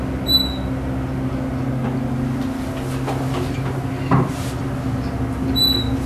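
Hydraulic elevator's pump motor humming steadily while the car travels. Two short high beeps come about five seconds apart, and there is one knock about four seconds in.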